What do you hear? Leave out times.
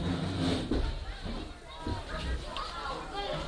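Indistinct background voices and chatter.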